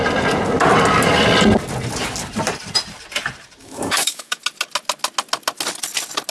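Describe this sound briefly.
Hand pallet truck pulled with a loaded pallet.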